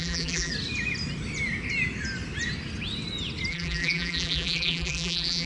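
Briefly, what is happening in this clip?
A dense chorus of many birds chirping and whistling, with short calls gliding up and down and overlapping without a break, over a steady low rumble of background noise.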